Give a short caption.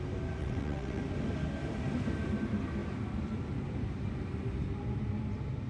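Sydney Trains Tangara electric passenger train running past on the adjacent track.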